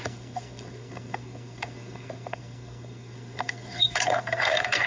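Handling noise as hands work a lock cylinder out of a bench vise: scattered light clicks, then a louder burst of clicking and rubbing about four seconds in.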